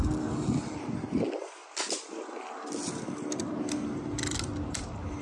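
Lever-action BB rifle firing: a sharp snap about two seconds in and another near the end, with a short rasp just before the second, over a low rumble.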